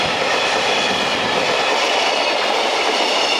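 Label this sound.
freight train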